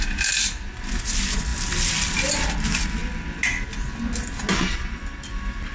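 Coins clinking and rattling in the metal coin tray of a mechanical gumball vending machine as they are gathered, with metal and plastic handling noise as the clear candy globe is lifted off its base. Two sharp clicks come in the second half.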